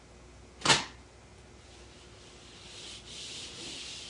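A single sharp knock about a second in, then a soft scraping rub near the end: a warm wooden blank being set against a wall and rubbed on it to draw heat out of the freshly pressed heat transfer vinyl.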